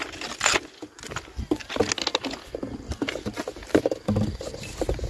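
Footsteps crunching on railway ballast stones, an irregular patter of gravel crunches and clicks from someone walking along the track.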